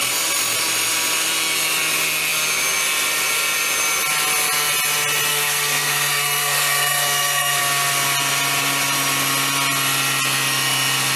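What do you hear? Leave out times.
Black & Decker angle grinder with a cutting disc running steadily as it cuts through a thin sheet-metal plate: a continuous high whine over a grinding hiss.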